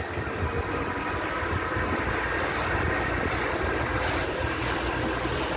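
Small open motorboat under way: a steady motor drone with water rushing along the hull and wind buffeting the microphone.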